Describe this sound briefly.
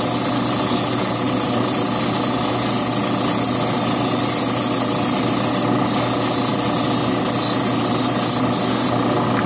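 Spray gun hissing as it lays a first coat of urethane clear on a model car body.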